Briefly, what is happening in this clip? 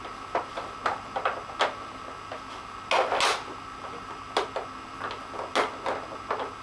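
Irregular clicks and knocks of a Nina Ottosson Dog Twister plastic treat puzzle as a dog noses and paws at its bone blocks and sliding lids.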